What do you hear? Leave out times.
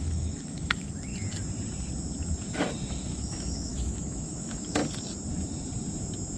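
Crickets or other night insects chirring steadily in high tones, with a low rumble underneath. A few short, sharp clicks and taps stand out, from hands working a small fish on a boat's hull as it is gutted.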